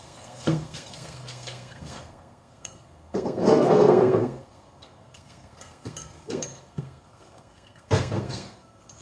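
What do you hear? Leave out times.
Metal fork clinking and scraping on a ceramic plate while cutting fried eggs.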